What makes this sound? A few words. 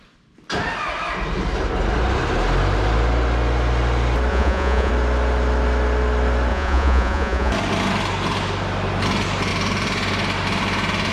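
motor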